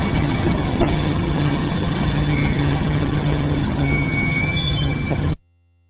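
Mitsubishi pickup truck's engine running with a steady low rumble, cutting off suddenly near the end.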